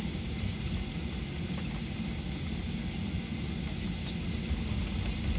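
Cabin noise inside a Boeing 737-800 taxiing: a steady low rumble from the CFM56 turbofan engines and the wheels on the taxiway, with a faint steady high whine.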